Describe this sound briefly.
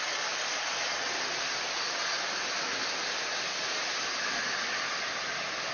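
Marx 666 toy steam locomotive running around metal track, giving a steady whirring rush from its electric motor and wheels.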